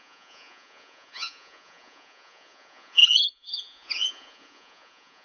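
Rainbow lorikeet calling: one brief screech about one and a half seconds in, then three loud, shrill, harsh screeches in quick succession about a second later, over a faint steady hiss of forest ambience.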